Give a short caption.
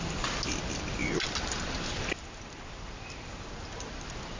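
Crackling and sharp clicks over a steady hiss, from a campfire and food being handled at the pot.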